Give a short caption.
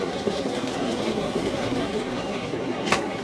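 EMD GP9 diesel locomotive's 16-cylinder 567 two-stroke engine running steadily as it moves passenger coaches slowly past.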